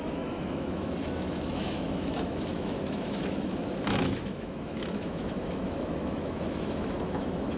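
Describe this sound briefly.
Kubota SVL75-2 compact track loader's four-cylinder diesel running steadily under load while its Skidpro brush-cutter head mulches brush. Frequent sharp cracks and snaps of wood being shredded sound over the engine.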